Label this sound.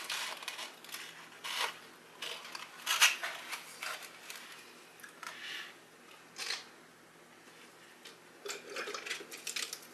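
person eating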